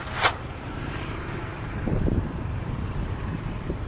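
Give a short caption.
Yamaha NMAX scooter riding slowly.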